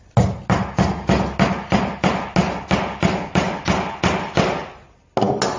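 Small hammer tapping a glued, splintered piece of brittle mahogany back into place, about three even strikes a second, then two more after a short pause near the end.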